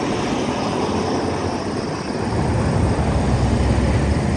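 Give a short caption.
Road traffic at a railway level crossing: cars and SUVs drive over the tracks one after another, with a steady hiss of tyres.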